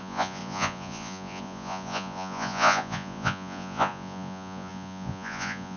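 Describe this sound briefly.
Small cardboard box being opened and a plastic Shiny rotating date stamp taken out by hand: a string of light clicks, taps and paper rustles.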